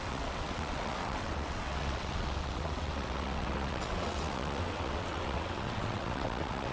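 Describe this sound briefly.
Road traffic on a rain-wet street: a steady rumble of passing engines with tyre hiss.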